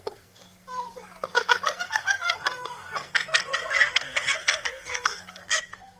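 Laughter and giggling in quick pulsing bursts, starting about a second in and dying away shortly before the end.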